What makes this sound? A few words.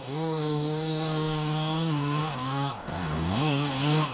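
dirt bike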